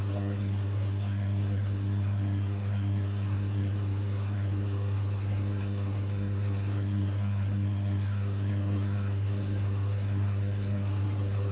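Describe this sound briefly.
Electrolux EWF 16589 W front-loading washing machine running on a 60 °C cotton programme, giving a steady low hum that does not change.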